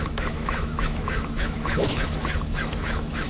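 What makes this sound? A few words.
fishing lure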